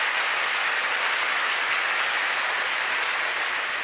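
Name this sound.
audience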